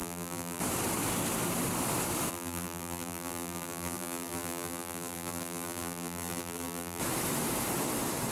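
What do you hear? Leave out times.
Heavy rain pouring, with runoff streaming off a roof edge and splashing below.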